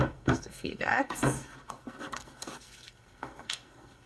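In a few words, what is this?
glue bottle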